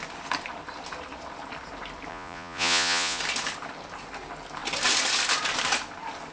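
Steamed snapper simmering in a frying pan of liquid, with three louder noisy bursts of about a second each as crackers are handled and laid on top.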